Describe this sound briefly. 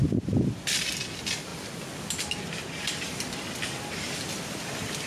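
Aluminium tent pole sections clinking and clicking against each other as they are unfolded and joined.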